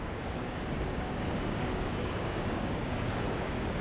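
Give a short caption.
Ocean surf.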